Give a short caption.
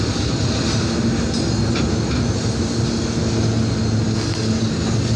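CSX freight train's cars, mostly flatcars loaded with bundled lumber, rolling past on the rails.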